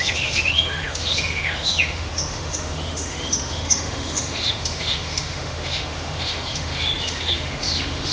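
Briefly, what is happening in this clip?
Sedge warbler singing: long runs of rapid, varied notes, phrase after phrase with brief breaks, over a steady low hum.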